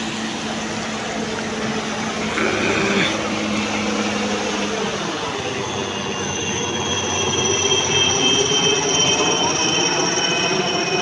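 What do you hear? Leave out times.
A jet aircraft passing overhead.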